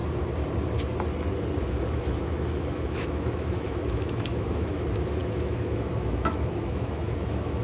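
A baren rubbed over the back of a sheet of paper on an inked linoleum block, burnishing the print, with a few faint light ticks, over a steady low background hum.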